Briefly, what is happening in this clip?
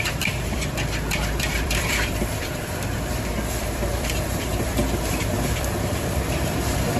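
Metal spatula clanking and scraping against a large metal wok while stir-frying fried rice.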